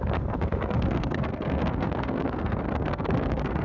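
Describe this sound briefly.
Wind buffeting the microphone of a phone held by the side window of a moving car, with irregular crackling gusts over the steady low rumble of the car on the road.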